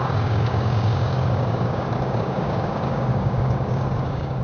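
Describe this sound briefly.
1950 Ford F1's flathead V8 (8BA) running on the move, heard from inside the cab with road and wind noise.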